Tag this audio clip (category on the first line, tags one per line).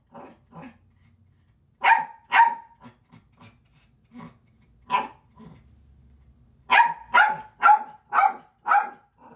Sound effects > Animals
growl
growling
pet
bark
barking
animal
dog